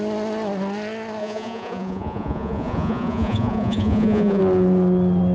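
Rally car engines held at high revs, a steady hard-driven note, with an abrupt change to a different car's note about one and a half seconds in. There are a couple of short sharp cracks around three and a half seconds in.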